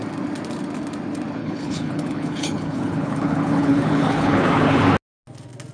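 Charcoal forge fire burning hard under forced air, a steady rush with a low hum and scattered crackles of sparking coals, growing louder until it cuts off suddenly about five seconds in.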